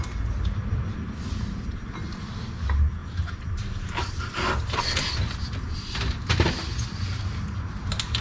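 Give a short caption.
Scattered light clicks, taps and rustling as a serpentine drive belt is worked by hand around the engine's pulleys, over a steady low hum.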